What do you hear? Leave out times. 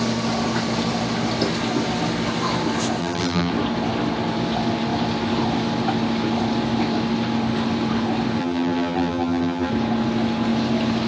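Large aquarium's circulating water splashing and trickling steadily, over a constant low electric hum from its pump.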